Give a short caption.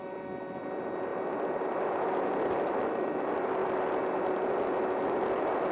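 Model seaplane's motor and propeller heard from a camera on the plane.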